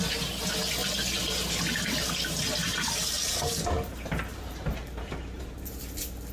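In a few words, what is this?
faucet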